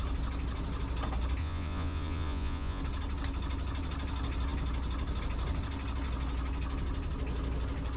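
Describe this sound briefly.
Outrigger fishing boat's engine running steadily with an even low hum.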